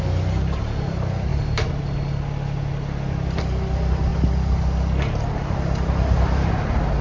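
Engine running steadily at low revs, a low hum with a few faint clicks over it.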